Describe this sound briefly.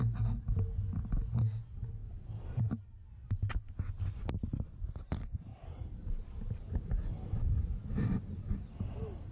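Wind buffeting the microphone in irregular low rumbling gusts.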